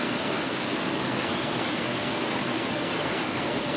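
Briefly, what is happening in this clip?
Steady rushing hiss of high-pressure water spray from car-wash washer wands.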